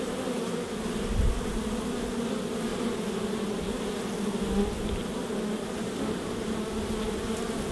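Many honey bees humming at a hive entrance, a steady drone. A brief low thump comes about one and a half seconds in.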